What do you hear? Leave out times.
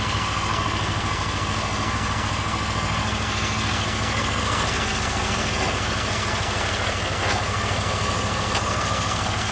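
Engine of a small vintage tractor running steadily at a constant speed while the tractor sits bogged in deep mud.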